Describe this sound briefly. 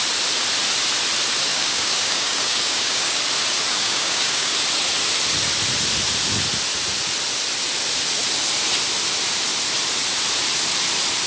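Waterfall and cascading stream water rushing steadily, an even hiss of falling water.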